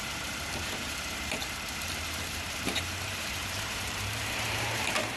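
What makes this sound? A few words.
engine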